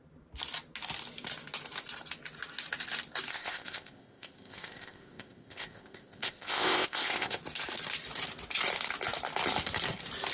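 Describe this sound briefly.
The cellophane wrapper of a trading-card cello pack crinkling and tearing as it is pulled open by hand.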